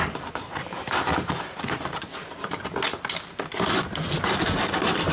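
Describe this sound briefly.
A box cutter slitting packing tape on a cardboard carton, with the tape peeled and torn away: irregular scraping, ripping and crackling of tape and cardboard, with many sharp clicks.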